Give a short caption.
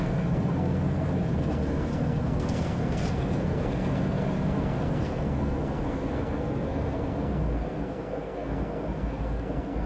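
Scania N94UD double-decker bus under way, heard from inside the saloon: the diesel engine and road noise make a steady drone.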